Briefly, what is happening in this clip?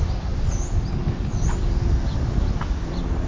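Wind buffeting the microphone in a low rumble.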